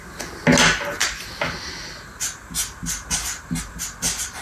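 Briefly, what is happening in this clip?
Marker pen writing on a sheet of paper.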